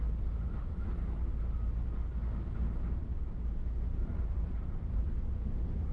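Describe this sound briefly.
Steady, loud drone of a Volvo B8R diesel bus driving at speed on the highway: a deep, unbroken engine and road rumble with a hiss of tyre noise over it.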